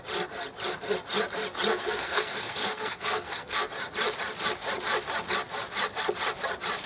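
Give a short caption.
Folding hand saw cutting through a log with quick back-and-forth rasping strokes.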